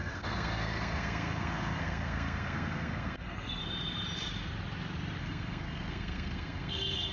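Road traffic going by, a vehicle passing a second or so in, with short high-pitched horn toots near the middle and again near the end.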